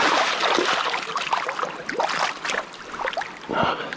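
Hooked salmon thrashing and splashing in shallow water over river stones, with the river running. The splashing is heaviest in the first couple of seconds, then dies down to scattered splashes.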